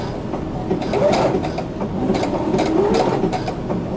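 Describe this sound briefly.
Electric sewing machine stitching slowly under a lightly pressed foot pedal, its motor humming with a steady run of needle clicks.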